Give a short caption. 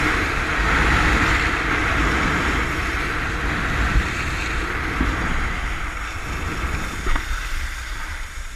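Steady rushing of wind over a helmet-mounted action camera.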